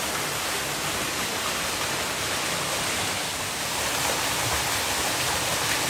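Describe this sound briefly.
Steady rush of water pouring down a small waterfall, growing gradually louder.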